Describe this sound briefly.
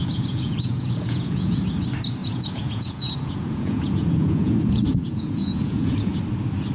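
Small songbird singing.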